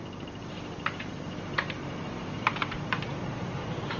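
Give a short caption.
Laboratory glassware and bench equipment being handled: a few short, sharp, irregular clicks and clinks over a low steady hum.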